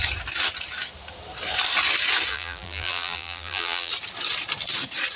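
Blue painter's tape being peeled off a truck's body and the newspaper masking crumpling, in a string of short rips and paper crinkles at uneven intervals.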